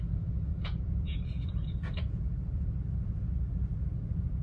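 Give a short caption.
Steady low rumble aboard a container ship under way.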